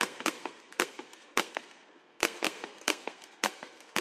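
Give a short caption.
Fireworks display.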